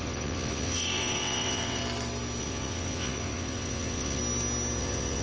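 Table saw running steadily, its blade cutting into a wooden stop block for about a second, starting roughly a second in, trimming a flat reference edge on it.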